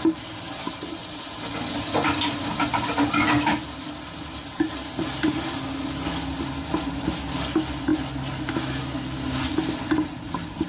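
Diced tomato, onion and red pepper frying in olive oil in a pot, stirred with a wooden spoon that scrapes and knocks against the pot. The stirring is loudest around two to three seconds in.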